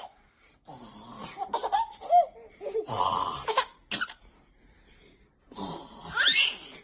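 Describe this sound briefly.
A one-year-old baby laughing in repeated short bursts, with a few high-pitched squeals, mixed with an adult's playful laughing and voice sounds.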